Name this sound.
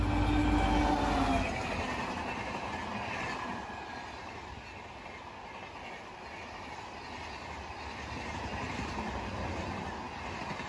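passenger train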